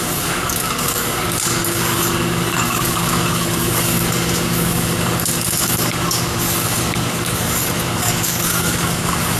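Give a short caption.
A giant K'NEX ball machine running.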